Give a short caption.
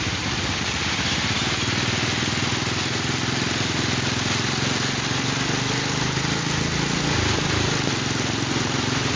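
A small motorcycle engine running steadily while riding along wet, flooded streets, its note drifting up and down a little, over the constant hiss of heavy rain.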